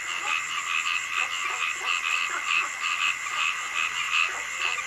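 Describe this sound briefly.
Dense night chorus of frogs calling, a steady mass of rapid, overlapping croaks with no pause.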